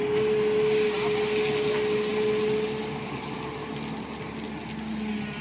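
SANY hydraulic excavator's diesel engine and hydraulics running, with a steady high whine over the engine note that fades and gets quieter after about three seconds.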